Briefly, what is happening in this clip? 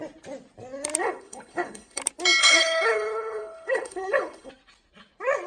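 Siberian husky making a string of pitched, bending yowls and grumbles while playing tug-of-war with a rope toy.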